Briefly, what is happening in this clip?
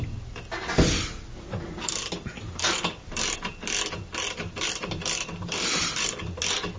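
Ratchet wrench clicking over and over as it runs down the centre bolt holding the rotor on an LG direct-drive washer motor.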